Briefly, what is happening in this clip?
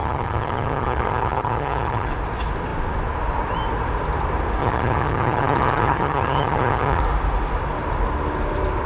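Steady low rumble of distant traffic.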